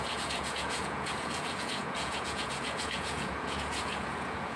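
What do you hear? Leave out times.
Gloved hands rolling raw minced pork and beef into a meatball: a steady rubbing and squishing of disposable gloves against the meat.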